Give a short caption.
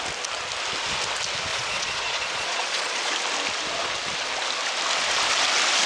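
Small sea waves lapping and washing over pebbles and rocks at the water's edge.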